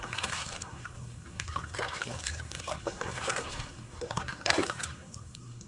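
Kayak paddle strokes through calm water: irregular small splashes and drips from the blades, the clearest about four and a half seconds in.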